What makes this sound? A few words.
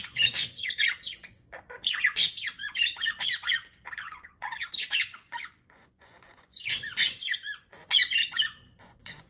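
budgerigar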